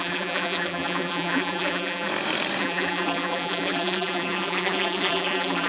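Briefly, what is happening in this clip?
A pack of racing quad bikes and motocross bikes revving hard together as they climb a sand dune: a dense, continuous engine noise.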